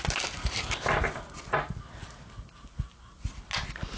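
An angel-number oracle card deck being shuffled by hand: a handful of irregular, sharp papery snaps and riffles.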